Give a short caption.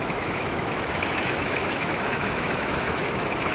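Water pouring and splashing out of a cement pipe as it is lifted from a shallow stream, over the steady rush of the stream.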